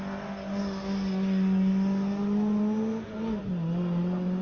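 Race car engine running hard at high revs, a strong steady note that drops in pitch about three and a half seconds in and carries on at the lower note.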